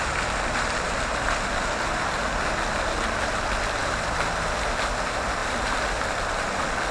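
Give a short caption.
Many fountain jets splashing steadily into a water basin, a continuous even rush of falling water with a low rumble underneath.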